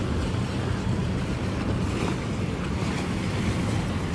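Steady wind buffeting the microphone over shallow water, a continuous low rumble with a hiss above it.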